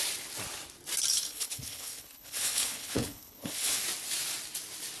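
A plastic bag wrapping being torn and pulled off a cardboard box, crackling and rustling in several short bursts, with one sharp knock about three seconds in.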